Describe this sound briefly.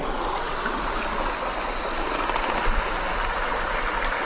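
Trout stream running steadily, an even rush of water.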